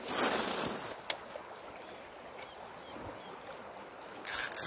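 A cast with a spinning rod: a short whoosh about half a second in, followed by a single click. About four and a half seconds in, a loud, steady high-pitched whir sets in.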